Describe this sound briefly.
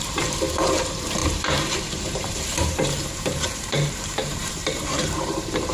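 Meat and onions sizzling in a pot while a wooden spoon stirs and knocks against the pot.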